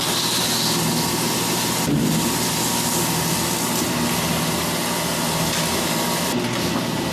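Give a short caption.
Fellowes strip-cut paper shredder running with a steady motor hum.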